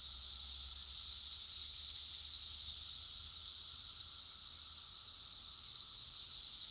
Sedgwick Ave, Gettysburg, PA, USA - Cicadas Brood X 2021
Brood X Cicadas 05 May 2021, recorded near Little Round Top in the Gettysburg National Military Park.
The insects were active and loud. There was some distant traffic which was mostly drowned out by the cicadas.
Sound Devices MixPre-3 v2.
AT 3032 omni mics spaces about 2 meters with Roycote baseball wind covers and fur over that.